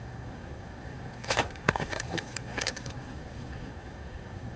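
Hands handling fishing line and a plastic Nalgene canteen used as a hobo reel while the line is wound on and its end tucked in: a quick cluster of clicks and rustles starting about a second in and lasting under two seconds.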